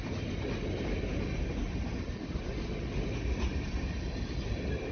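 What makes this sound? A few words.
freight train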